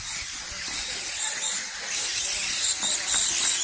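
Electric 1:10 radio-controlled rally cars driving on the course, a high motor whine with tyre noise that grows louder in the second half.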